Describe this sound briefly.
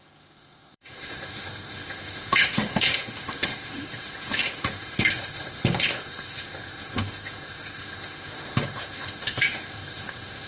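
Popcorn kernels popping in hot oil in a lidded pan.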